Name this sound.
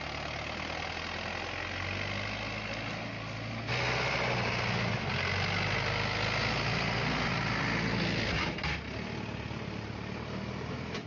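tractor engine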